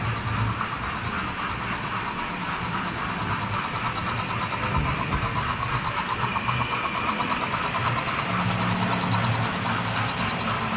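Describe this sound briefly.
Model steam trains running on a model railway layout.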